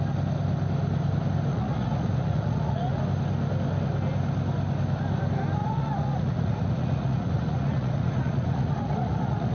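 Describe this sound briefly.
Mahindra 575 and New Holland 3630 tractors' diesel engines running hard and steady under load as they pull against each other.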